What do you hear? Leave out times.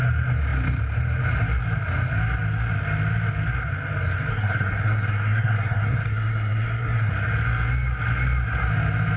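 Yamaha YXZ1000R side-by-side's three-cylinder engine running steadily at trail speed, heard from inside the cab, with small rises and falls as the throttle changes.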